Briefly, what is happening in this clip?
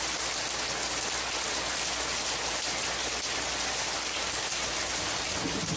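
Heavy rain pouring steadily and hissing on surfaces.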